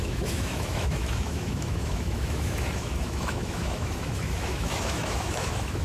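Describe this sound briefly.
Wind rumbling on the microphone over gentle sea waves lapping at a rocky shore, with a few faint taps.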